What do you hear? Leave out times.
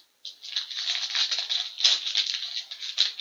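Foil wrapper of a hockey card pack being torn open and crumpled.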